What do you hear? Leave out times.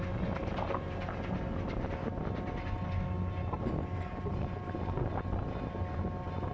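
Steady drone of a roll-on/roll-off ferry's diesel engines and machinery, a deep hum with a few constant higher tones on top.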